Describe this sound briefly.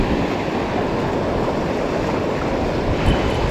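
Small surf waves washing and swirling around the legs and onto the sand, with wind rushing on the microphone.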